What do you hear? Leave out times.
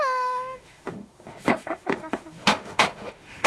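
Plastic toys being handled, with scattered sharp clicks and knocks as a doll and a toy puppy are moved and set into a small plastic tub. A voice makes a few short wordless sounds that glide in pitch.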